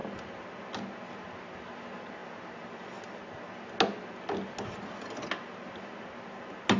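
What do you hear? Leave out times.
Small sharp clicks and knocks of pliers and wire connectors as wires are pulled off the terminals of a microwave oven's high-voltage transformer, in three short bursts, over a steady low hum.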